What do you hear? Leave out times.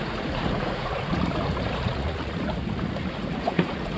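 Wind buffeting the microphone and water rushing and splashing along the hull of a Tartan 37 sailboat under sail on a broad reach.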